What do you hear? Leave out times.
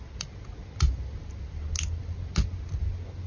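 Small plastic LEGO pieces clicking together as they are pressed into place by hand: a scattered series of about seven short, sharp clicks.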